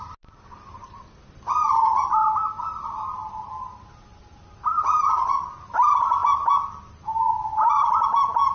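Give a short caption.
Local Indonesian zebra dove (perkutut) singing in a cage.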